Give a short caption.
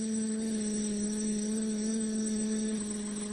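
Multirotor drone's electric motors and propellers buzzing steadily.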